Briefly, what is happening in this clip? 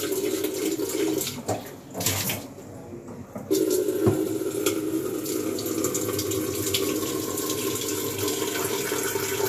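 Tap water running into an electric kettle as it is filled.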